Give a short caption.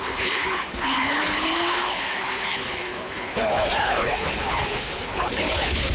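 Drift car engine revving up and down in quick repeated swings as the car slides, with tyre squeal.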